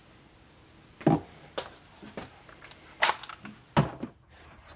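A few separate short knocks and thuds, four or five over about three seconds, then the background drops away.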